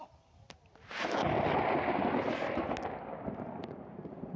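A close thunderclap: a sudden loud crack a little under one and a half seconds in, followed by heavy rumbling that slowly fades.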